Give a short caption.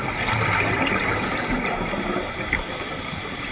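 Scuba breathing underwater, muffled through a waterproof camera housing.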